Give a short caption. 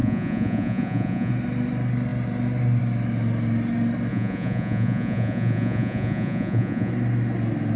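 Husqvarna ride-on lawn tractor mowing grass, its engine and cutting deck, fitted with Kavli Finisha blades, running steadily under load. The sound fades gradually as the tractor moves away.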